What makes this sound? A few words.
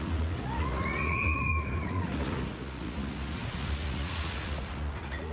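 water splash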